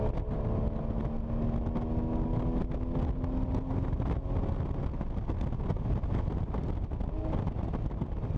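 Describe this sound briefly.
Porsche Cayman S engine heard from inside the cabin at track speed, rising in pitch through several hard pulls with easings in between, over steady road and wind noise.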